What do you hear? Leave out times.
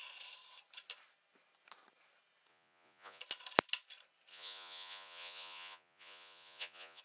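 Pencil lead scraping across plywood in three long strokes, as circles are drawn with a tape measure swung from a nail pivot. Scattered sharp clicks and taps of handling come in between.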